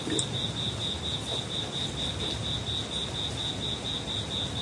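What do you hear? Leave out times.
A cricket trilling steadily: one unbroken, high, rapidly pulsing chirr that holds the same pitch throughout, over a low background rumble.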